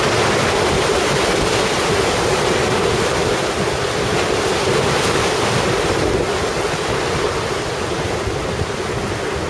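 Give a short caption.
Heavy surf from typhoon-driven swell breaking in rough open water and on the breakwater, with wind buffeting the microphone.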